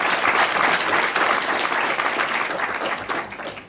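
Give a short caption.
Lecture-hall audience applauding.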